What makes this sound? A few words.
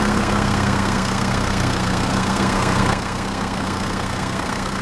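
motor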